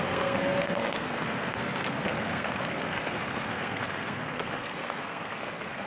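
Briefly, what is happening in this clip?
Steady rain falling.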